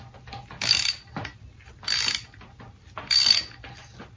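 A 1/4-inch NPT pipe tap being turned by hand into an oil galley hole in a cast-iron small-block Chevy 350 block with a ratcheting handle, cutting threads. Four short bursts of ratchet clicking come a little over a second apart as the handle swings back between turns.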